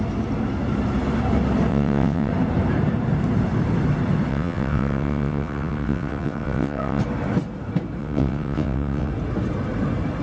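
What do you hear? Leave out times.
Intermodal freight wagons rolling past close by: a steady heavy rumble of wheels on rail, with sharp clacks over the rail joints.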